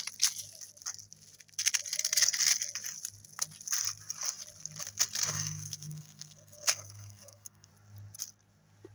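Hailstones and wet leaves being sifted and squeezed by hand: irregular icy crunching and crackling mixed with leaf rustle, close to the microphone.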